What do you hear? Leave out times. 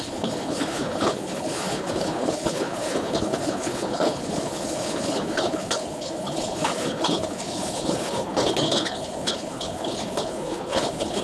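Metal ladle clanking and scraping against a wok as noodles are stir-fried, with a steady sizzle of frying underneath.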